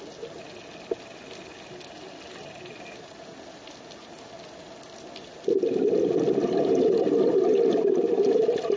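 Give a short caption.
Underwater sound of a scuba diver breathing through a regulator.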